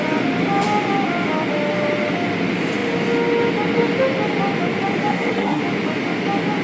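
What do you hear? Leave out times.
Automatic car wash running, heard from inside the car: spinning cloth brushes sweeping over the body and windows while water sprays against the glass, a steady, continuous rush of noise.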